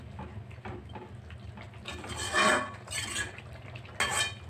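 A metal spoon stirring wet vermicelli pulao in a metal pot, scraping and clinking against the pot a few times in the second half, the loudest just past two and a half seconds in.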